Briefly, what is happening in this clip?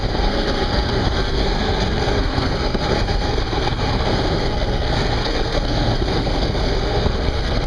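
Suzuki V-Strom 650 ABS V-twin engine running at a steady cruise, mixed with steady wind and road noise.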